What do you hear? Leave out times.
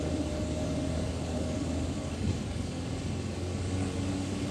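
Suzuki Carry pickup's engine running steadily while driving, heard from inside the cab, with a whine that slowly rises and falls in pitch.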